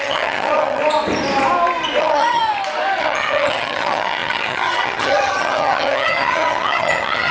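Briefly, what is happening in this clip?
Basketball being dribbled on a hardwood gym floor during a game, under a steady mix of overlapping voices from players and spectators, with the echo of a large gymnasium.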